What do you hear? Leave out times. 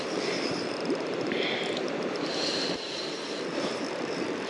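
Steady rush of a fast-flowing river current.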